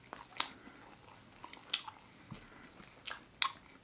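A person chewing food close to the microphone, with a handful of sharp wet mouth clicks at irregular intervals.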